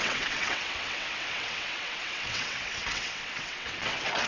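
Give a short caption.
Mountain bike tyres skidding and tearing through loose dirt and leaf litter as the rider passes the camera, in about five loud bursts of crackling noise, with the bike rattling over the rough ground between them.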